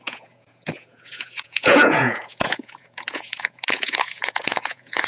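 Baseball trading cards and a pack wrapper being handled and torn open: a run of short crinkling, crackling and tearing sounds that grows denser in the second half.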